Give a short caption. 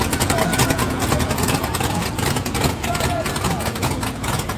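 A Chevrolet Malibu's engine revving amid crowd chatter.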